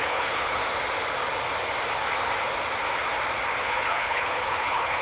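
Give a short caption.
Eurofighter Typhoon fighter jets' twin EJ200 turbofan engines running as the jets taxi, a steady rushing jet noise with a whining tone.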